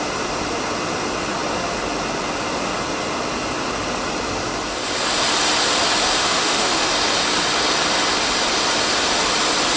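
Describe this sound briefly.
Hot air rework station blowing onto a phone logic board.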